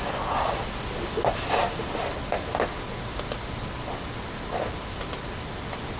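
Several faint clicks and taps at a computer's mouse and keyboard, the loudest a little under one and a half seconds in, with brief soft rustling between them.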